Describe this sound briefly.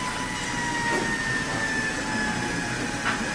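A motor running steadily with a whine that slowly rises and falls in pitch, under heavy hiss and scattered clicks on a poor old recording.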